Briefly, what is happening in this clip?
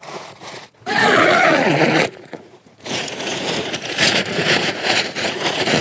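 The Dyneema composite fabric of an ultralight tent being handled: irregular rustles and many short crackles as the panels are pulled and folded.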